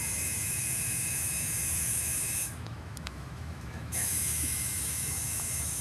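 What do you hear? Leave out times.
Electric tattoo machine buzzing steadily as the needle works.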